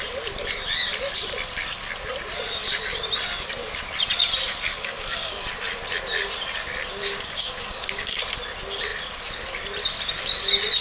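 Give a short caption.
Small birds chirping and twittering on and off, faint, with scattered soft clicks from a guinea pig chewing lettuce.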